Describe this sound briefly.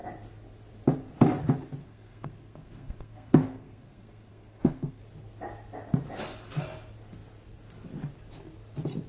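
Cardboard parcel handled on a chipboard table: irregular knocks and thumps as it is picked up, turned over and set down, with scraping and rustling of the box between them.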